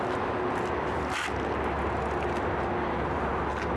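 A man climbing into a backless car seat: a brief scrape about one and a half seconds in and a faint click near the end, over a steady low outdoor rumble.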